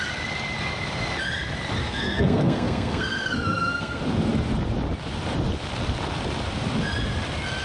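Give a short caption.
Steady rush of storm wind and heavy rain, with short, wavering high metallic squeals coming and going from the steel gantry cranes as the wind pushes on them.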